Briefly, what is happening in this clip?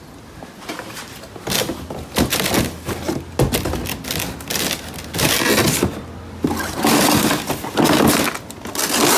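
Handling noise as an RC monster truck is pulled out of its cardboard box and set down: irregular bouts of cardboard rustling and scraping with a few sharp knocks.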